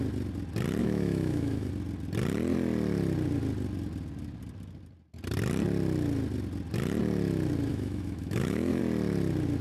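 Motor scooter engine revved in repeated blips: each time the pitch jumps up and then winds down over a second or so. Three revs, a short break, then three more.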